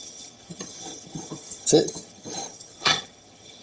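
Kitchenware knocking: one sharp clack about three seconds in, with soft clinks and handling noises before it.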